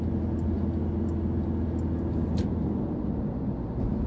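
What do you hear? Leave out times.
Road noise inside a moving car's cabin: a steady low rumble of tyres and engine.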